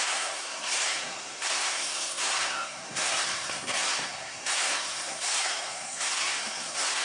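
JNR Class C11 steam locomotive standing with steam up, giving off short hissing puffs of steam in a steady rhythm of about one and a half a second, the beat of its steam-driven air pump.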